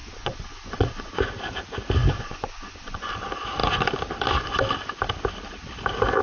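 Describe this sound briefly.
Wind buffeting an action camera's microphone, with scattered clicks, scrapes and rustles from paragliding harnesses and the camera mount being handled after landing.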